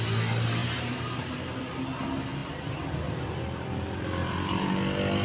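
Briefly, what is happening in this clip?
A hand saw's teeth being sharpened with a file.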